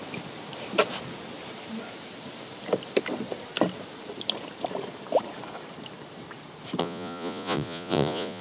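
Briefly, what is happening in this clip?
Water splashing and sloshing in a plastic tub as a hand draws a fish through it. Scattered short clicks and scuffles come from two Sheltie puppies pawing and snapping at the fish.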